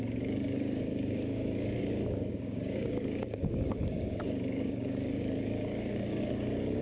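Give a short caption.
Enduro dirt bike engine running continuously on a trail ride, its revs rising and falling as the rider works the throttle.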